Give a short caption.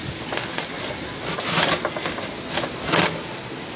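Intermittent rustling and light knocks of a handheld phone camera being moved and handled.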